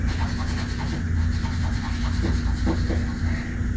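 Pencil shading on paper: faint, repeated short strokes as graphite is laid into a dark area of the drawing.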